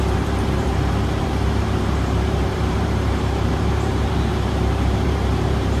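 Steady low engine rumble with a faint steady hum over it, without change.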